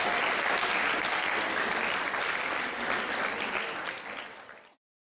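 A class audience clapping, a dense patter of many hands. It fades out and cuts off to silence about four and a half seconds in.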